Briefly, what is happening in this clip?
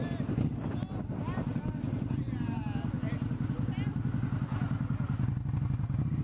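An engine idling steadily, a low even rumble with a fast regular pulse, with a few brief knocks over it.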